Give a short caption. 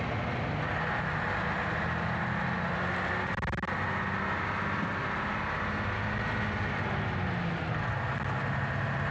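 Leyland double-decker bus's diesel engine running under way, heard from inside the lower saloon, with a steady whine over the engine note.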